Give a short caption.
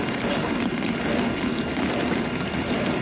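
GE dishwasher running its wash cycle: a steady hum from the pump with water spraying and splashing inside the tub.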